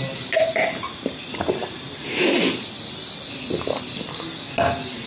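A man coughing and huffing harshly after downing a glass of whisky, reacting to the burn of the spirit. There are a few sharp clicks in between, the loudest about four and a half seconds in.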